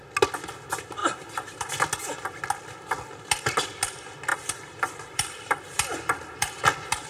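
Table tennis rally: the celluloid ball clicking sharply off the bats and the table, about three times a second, starting with the serve just under half a second in.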